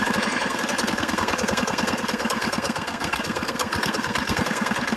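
Single-cylinder diesel engine of a two-wheel hand tractor idling steadily with an even run of rapid firing pulses, running again just after being restarted following repair.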